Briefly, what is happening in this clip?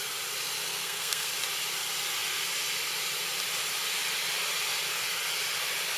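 Steady high hiss of outdoor background noise with a few faint clicks.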